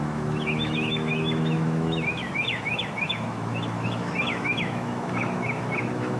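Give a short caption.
Birds chirping in quick runs of short notes, over a faint low steady hum.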